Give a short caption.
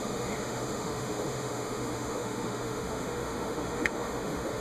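Aquarium filter and air bubbles running steadily, a constant hiss of bubbling water over a low hum.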